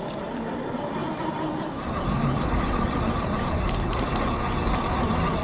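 Brushed 540 electric motor and drivetrain of a 1/10-scale RC crawler running as it drives off-road. The hum gets louder a little over one and a half seconds in, with a steady whine and more low rumble from then on.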